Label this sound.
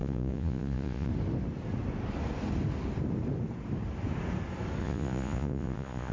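wind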